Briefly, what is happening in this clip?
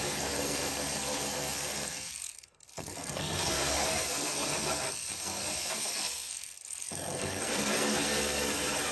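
Power ratchet running in bursts, spinning out the bolts that hold a car door's window regulator.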